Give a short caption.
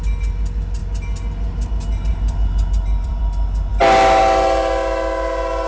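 CSX diesel freight locomotive's air horn sounding a grade-crossing signal.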